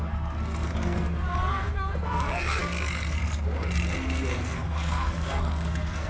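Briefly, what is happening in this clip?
Indistinct chatter of several people in the background, with no clear words, over a steady low hum.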